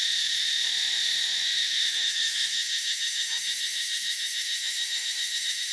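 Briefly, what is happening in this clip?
Steady high-pitched insect chorus with a rapid, even pulsing, with a few faint short chirps over it.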